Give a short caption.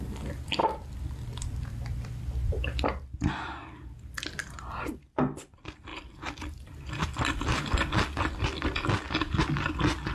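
Close-miked eating of spicy fried rice: wet chewing, crunching and lip smacks with light clicks of chopsticks and a spoon.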